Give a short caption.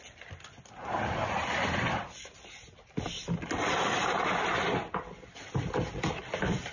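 Rummaging through Christmas decorations.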